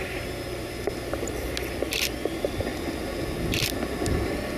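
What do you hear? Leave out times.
A diesel railcar running faintly in the distance, with scattered sharp clicks.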